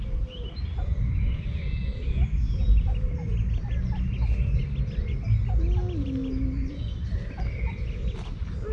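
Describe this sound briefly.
Female mallard duck giving short low quacking calls, with high bird chirps around it and a steady low rumble underneath.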